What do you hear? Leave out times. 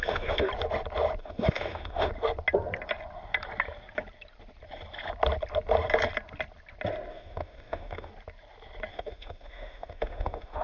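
Muffled underwater noise picked up by a camera mounted on a speargun: a low rumble of water moving over the camera that swells and fades as the diver swims.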